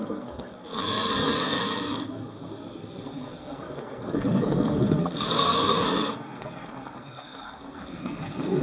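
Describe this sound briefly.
Scuba diver breathing through a demand regulator underwater, about five slow, even breaths. Each breath is a hissing draw on the regulator and a rush of exhaled bubbles.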